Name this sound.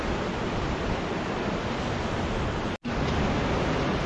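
river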